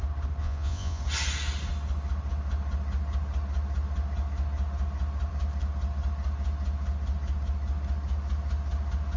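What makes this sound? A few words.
diesel locomotive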